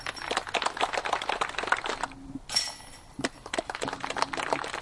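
Disc golf putts hitting a basket's hanging metal chains: each a sharp ringing strike followed by a couple of seconds of jangling chains. One rattle is already going and dies away, a second comes about two and a half seconds in, and a third starts at the very end.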